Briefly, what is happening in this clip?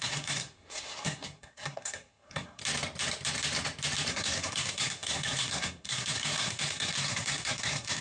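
Olivetti Dora manual portable typewriter. A few scattered clicks come as the paper is fed in.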